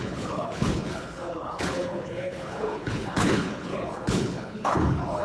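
Heavy thuds in a boxing gym, about six, coming unevenly roughly once a second, over the murmur of voices in the background.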